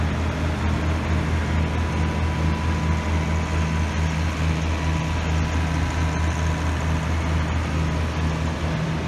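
Massey Ferguson 1105 tractor's six-cylinder Perkins diesel engine idling steadily, with a faint steady whine above the engine's low running note.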